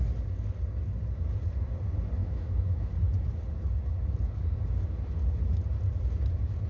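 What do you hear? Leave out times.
Steady low rumble of an ICF passenger coach running at speed, heard from inside the coach: wheels on rail and the bogies under the floor, with faint scattered ticks over it.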